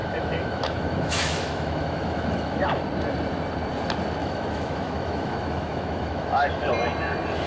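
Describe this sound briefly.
Diesel switch locomotive running at a steady idle.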